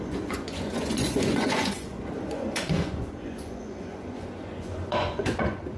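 Kitchen pans and utensils clattering as they are handled: a rattle of knocks about a second in, a single sharp knock near three seconds, and another short clatter around five seconds.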